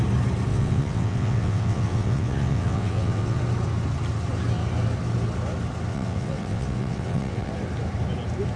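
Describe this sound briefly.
A car engine idling steadily, a low even hum, under faint background chatter.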